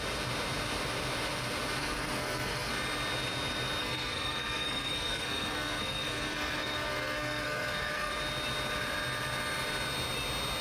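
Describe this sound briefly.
Thermwood M-90 five-axis CNC router spindle running and cutting MDF: a steady rush of machining noise with a constant high whine.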